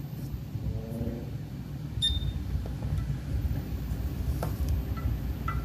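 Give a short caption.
Quick 861DW hot air rework station.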